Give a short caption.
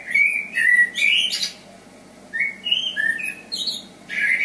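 Common blackbird singing.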